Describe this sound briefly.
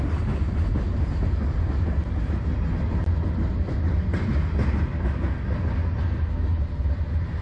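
Freight cars of a manifest train rolling past close by: a steady, deep rumble of steel wheels on the rails.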